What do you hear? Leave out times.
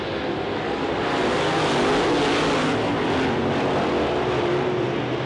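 Dirt-track race cars' V8 engines running hard around the oval during hot laps, their pitch repeatedly rising and falling as they accelerate and lift.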